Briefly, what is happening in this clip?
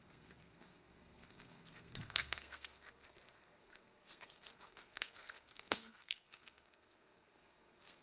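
Clear slime with glitter and green colouring mixed in, stretched and kneaded by hand: scattered sticky clicks and small pops.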